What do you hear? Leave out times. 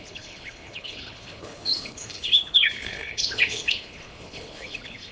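Small hand tools, a screwdriver tip and a small trowel, scraping and cutting grooves into sand in short bursts. Birds chirp in the background.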